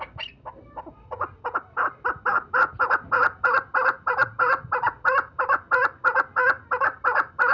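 Male chukar partridge calling: a fast, even series of clucking calls, about four a second, that swells louder about one and a half seconds in and stops abruptly near the end.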